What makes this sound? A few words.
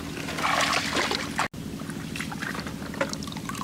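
water splashing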